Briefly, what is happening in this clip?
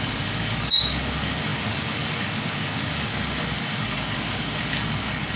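Kitchen clinks from a metal spoon and seasoning jar against a stainless steel bowl while a steak is being seasoned.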